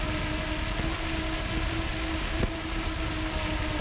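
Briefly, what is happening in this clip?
Multirotor drone's motors and propellers running steadily, a high buzzing hum whose pitch wavers slightly as it holds position.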